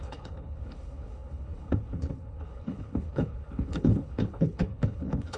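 Small metal clicks and taps of a bolt being worked by hand into a freshly drilled hole in the floor pan, sparse at first and busier and louder from about one and a half seconds in.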